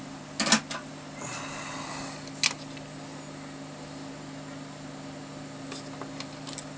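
A steady low mechanical hum, like a small motor or fan running, with a few sharp clicks of handling on the bench, the loudest just under a second in and another near three seconds in.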